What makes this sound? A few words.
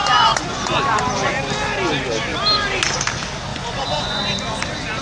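crowd voices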